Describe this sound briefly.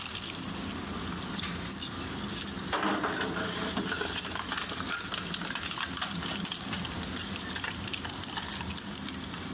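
Double-shaft shredder's interlocking toothed rotors tearing up thin metal paint buckets and cans: a steady machine hum under continual crunching, snapping and clattering of sheet metal.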